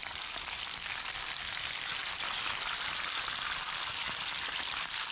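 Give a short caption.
Whole small fish frying in hot oil in a pan, a steady, loud sizzle that starts as they go into the oil.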